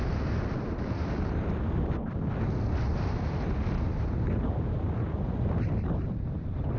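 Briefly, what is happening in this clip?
Loud, steady wind rushing over an action camera's microphone during a fast downhill ski run, mixed with the hiss of skis sliding over snow.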